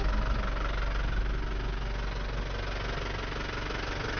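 Mahindra off-road jeep's engine running steadily as the jeep drives over bare rock.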